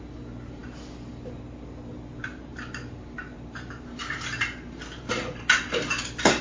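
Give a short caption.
Plastic measuring cups and kitchen containers being handled on a countertop.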